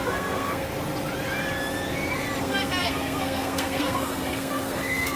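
Carnival thrill ride running, its machinery giving a steady low hum, with riders' shouts and screams rising and falling over the crowd noise of the fairground.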